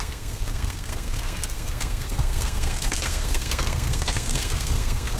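Road noise heard from inside a car driving on a wet road: a steady low rumble with tyre hiss and many scattered short clicks, slowly growing louder.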